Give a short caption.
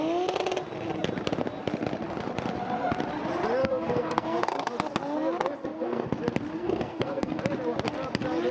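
Turbocharged Toyota 1JZ straight-six in a drifting BMW E36, revving hard over and over.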